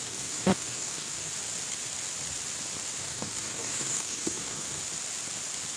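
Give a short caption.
Steady hiss from the stage microphone and sound system.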